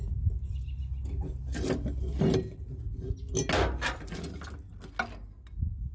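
Metal clanking and knocking as tools and mower parts are handled: several sharp strikes, some with a short ring. The loudest come about two and three and a half seconds in.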